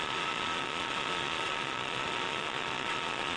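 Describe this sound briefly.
Small model-aircraft piston engine running steadily in flight, heard very loud from a camera mounted on the plane.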